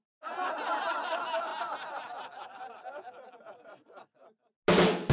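Laughter, a run of chuckles that breaks up and trails off, then a sudden loud hit near the end.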